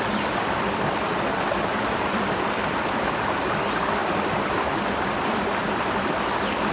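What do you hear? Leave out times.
Creek water running over rocks and between pools, a steady rush.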